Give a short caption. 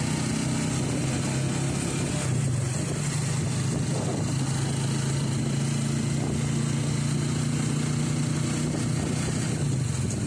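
Motor vehicle engine running steadily with road and wind noise, heard from aboard the moving vehicle.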